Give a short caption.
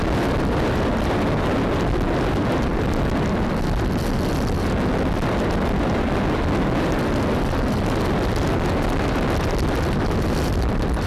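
Honda motorcycle riding along at town speed, heard from a camera mounted on the bike.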